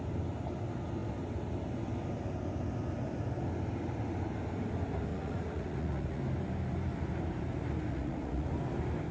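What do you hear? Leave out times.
Diesel engine of a Hino refrigerated box truck pulling up a steep, rough incline, its pitch wavering, growing louder as it comes close and passes.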